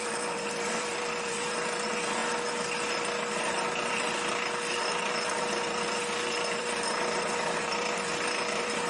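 Lathe running while a twist drill bit in a tailstock drill chuck bores steadily into a spinning wood blank, a continuous cutting noise over a steady whine.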